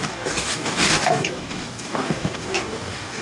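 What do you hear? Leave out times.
Kifaru pack bag's fabric and webbing rustling and scraping under the hands as straps and buckles are worked.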